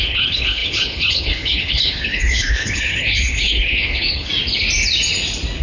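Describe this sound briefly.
Several songbirds singing at once, a continuous mix of chirps and warbled phrases, faint, over a low rumble.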